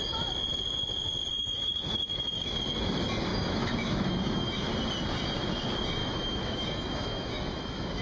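Metra stainless-steel bilevel gallery coaches rolling past close by: a steady rumble of wheels on rail with a thin, steady high-pitched wheel squeal over it.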